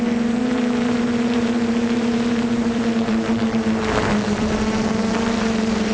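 Brushless motors and propellers of an F330 quadcopter humming steadily at an even pitch, heard from on board. A brief rush of wind noise about four seconds in, when the pitch dips slightly.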